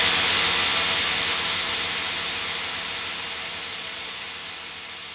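The fading tail at the end of a tech house track: a hissing white-noise wash with faint steady low tones, dying away evenly.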